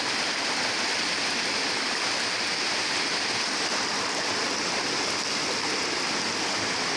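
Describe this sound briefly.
Water of a small waterfall cascading over and between boulders in a rocky stream: a steady, even rush.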